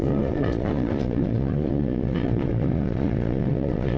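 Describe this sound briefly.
NER Autocar No. 3170 railcar running along the line: a steady rumble of engine and wheels with repeated clicks over the rail joints.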